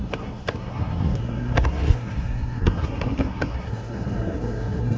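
Engine of a loaded flatbed gravel truck running steadily at low revs, with scattered light clicks and knocks.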